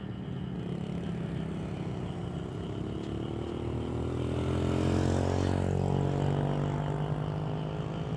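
Boeing 737 MAX 8's CFM LEAP-1B turbofan engines at takeoff thrust during the takeoff roll, a low rumble growing louder as the jet nears, loudest a little past halfway. From about two and a half seconds in, a whining engine tone rises in pitch.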